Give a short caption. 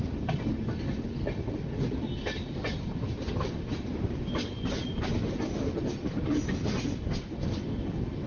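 Pushpak Express passenger train running along the track, heard from on board: a steady rumble with wheels clicking over the rail joints.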